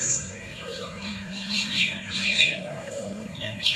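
Small birds chirping: runs of short, quick, falling chirps, with a faint steady low hum underneath.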